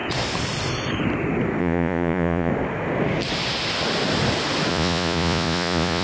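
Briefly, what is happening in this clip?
Large waterfall pouring down close by: a loud, steady rush of falling water, with wind buffeting the microphone.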